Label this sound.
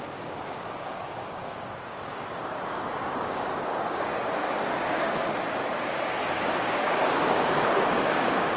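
surf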